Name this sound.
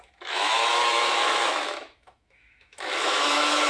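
RC car motor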